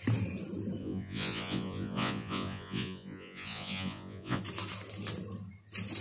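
A kitchen knife slicing through peeled raw potatoes: four crisp cuts about two seconds apart, with a few light knocks against a plastic bowl in between.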